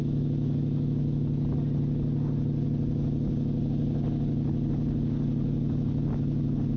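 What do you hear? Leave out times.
Passenger ferry's engines running under way, a steady, deep, even drone that does not change.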